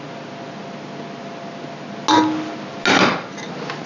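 Two metal clanks on a stainless steel mixing bowl, about three-quarters of a second apart, the second louder. The first leaves a short ringing tone from the bowl.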